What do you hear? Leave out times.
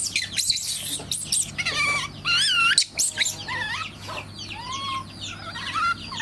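Baby macaques giving short, high squeaky calls.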